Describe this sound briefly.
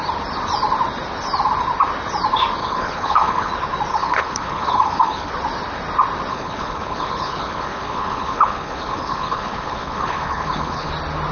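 Forest birds and insects: a steady high insect drone, with a bird repeating low notes over and over and small birds giving thin, falling chirps.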